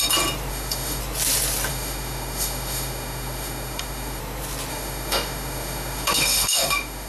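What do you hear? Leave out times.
Young crow's beak knocking against a hard dish or object, giving sharp ringing clinks.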